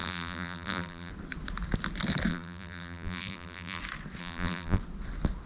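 Irregular rustling and crackling of dry leaves and twigs on a forest floor, with a louder crunch a little over one and a half seconds in.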